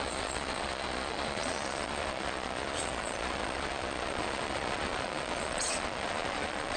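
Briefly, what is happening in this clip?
Steady rushing outdoor background noise with a handful of short, high-pitched chirps scattered through it.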